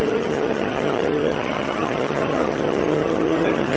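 A voice chanting in long held notes, the first held for about a second and a half and a lower one about three seconds in, over a dense steady noise.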